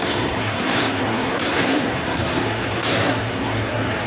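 Whole garlic cloves frying in hot oil in a metal kadai, a steady sizzle, while a metal spatula stirs them, clinking and scraping against the pan several times.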